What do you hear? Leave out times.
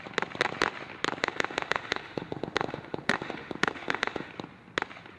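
A 225-shot consumer fireworks cake firing in rapid succession.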